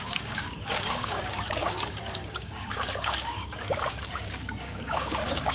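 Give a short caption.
Shallow floodwater splashing and trickling in irregular, uneven bursts.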